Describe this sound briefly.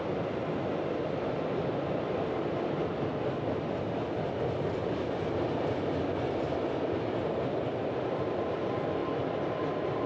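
Passenger train rolling across a steel girder trestle bridge.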